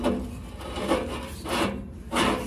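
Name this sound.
hand tool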